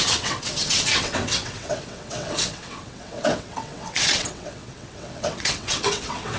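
A small finch pecking at red berries in a glass bowl while perched on its rim: irregular light clicks and taps of bill and feet on the berries and glass, with one sharper tap a little over three and a half seconds in.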